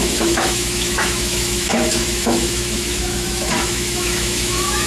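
Chopped shallots, onion and fresh ginger sizzling in a hot pan over high heat, with about five sharp knocks of a utensil against the pan as they are stirred.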